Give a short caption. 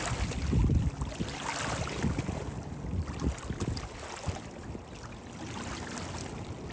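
Wind buffeting the microphone in uneven gusts over choppy open water, with small waves lapping and splashing. There is no steady engine note.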